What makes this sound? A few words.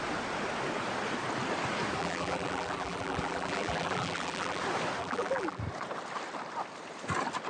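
river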